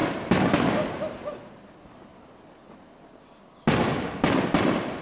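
Aerial firework shells bursting: three loud bangs in quick succession, then after a pause of about three seconds another three, each group rumbling away over a second or so.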